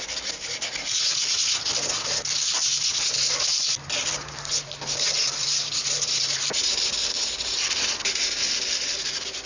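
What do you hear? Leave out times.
Small hand-held rotary tool whining steadily as it spins a small abrasive disc against a steel hammer head.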